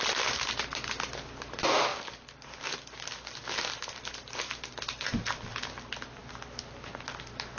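Large Polyair inflatable air-pillow packing film crinkling and crackling as it is squeezed hard by hand, with one louder burst about one and a half seconds in.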